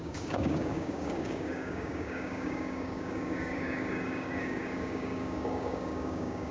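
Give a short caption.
Kawasaki R62 New York subway car rumbling along the rails, with a few sharp clanks and a steady hum.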